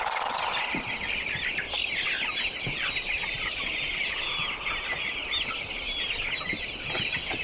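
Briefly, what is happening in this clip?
A flock of chicks chirping continuously, many short high peeps overlapping into a steady chatter.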